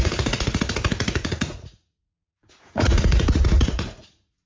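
Homemade 3D-printed 180cc four-stroke single-cylinder engine running in fast, even firing pulses. It runs for about two seconds, cuts off suddenly, then runs again for about a second and a half.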